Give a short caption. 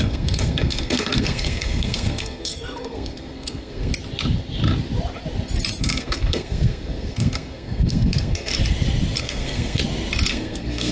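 Open-end spanner clinking and ticking against the bolts of a motorcycle stand as they are worked, a dense run of small metallic clicks and taps.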